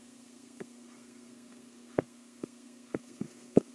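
A steady low electrical hum with about seven light clicks scattered through it, the loudest near the end.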